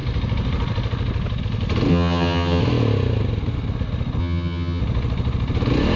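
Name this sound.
motorcycle engine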